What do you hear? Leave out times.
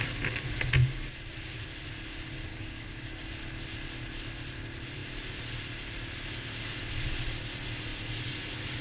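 Dual-sport motorcycle running at speed on a gravel road: steady engine and rattling road noise from the rider's own bike.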